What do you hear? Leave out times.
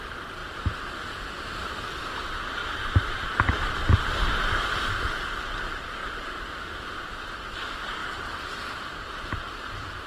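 Whitewater rapids rushing around a kayak, picked up by a GoPro mounted on the boat, the rush swelling and easing several times.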